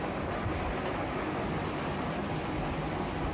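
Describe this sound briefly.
Tomato stew boiling hard in a large stainless steel pan, a steady bubbling and spattering.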